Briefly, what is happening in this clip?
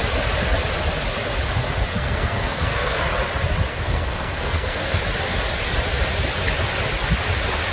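Ocean surf washing steadily onto the beach.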